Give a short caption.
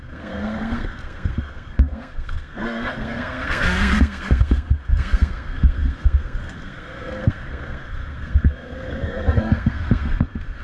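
Off-road motorcycle engine revving up and down repeatedly as it is ridden hard over a rough dirt track, recorded on board the bike, with a running clatter of knocks from the rough ground.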